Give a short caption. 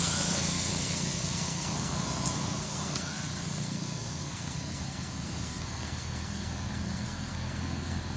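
Outdoor ambience with a steady low hum like a distant engine.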